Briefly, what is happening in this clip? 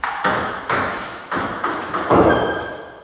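Table tennis rallies: a celluloid/plastic ball clicking quickly off paddles and the tabletop, with short ringing pings.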